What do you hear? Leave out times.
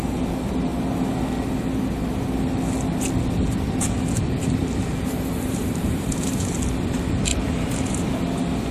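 An engine running steadily.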